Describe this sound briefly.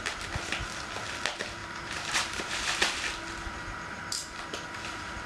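Irregular rustling and light clicks of handling as a ball-jointed doll is turned in the hands and its white covering is pulled off, over a faint steady hum.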